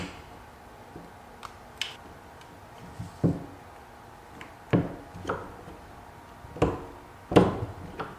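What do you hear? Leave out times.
Knuckle bender clicking and knocking against a door hinge's knuckle as it is fitted and twisted to bend the knuckle.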